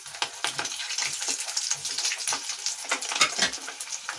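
Poha and cauliflower balls deep-frying in hot oil in an iron kadhai: a steady sizzle full of sharp crackles as fresh balls go into the oil.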